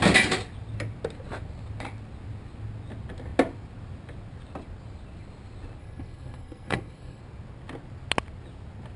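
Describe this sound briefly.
Handling noise from work on a self-propelled lawnmower's front drive.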